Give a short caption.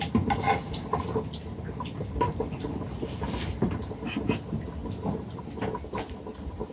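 Scattered soft clicks, small knocks and drips as cooked mutton and broth are served into a clay bowl.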